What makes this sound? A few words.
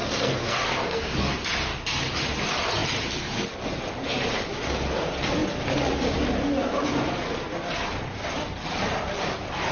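hoe scraping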